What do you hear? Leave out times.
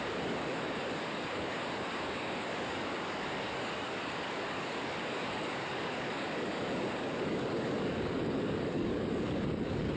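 Steady rush of wind and road noise from a Lamborghini Aventador at high speed, with the V12 engine under it, picked up by a camera mounted outside on the car's rear.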